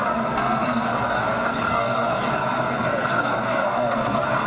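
CB radio receiver hissing with steady static, faint garbled voices wavering underneath the noise.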